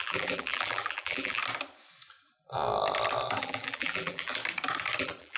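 Fast typing on a computer keyboard: dense runs of key clicks, with a short break about two seconds in.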